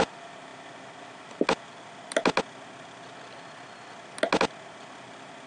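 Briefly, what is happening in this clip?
Computer mouse clicks, most as a quick press-and-release pair. About seven come at irregular intervals, with near silence between.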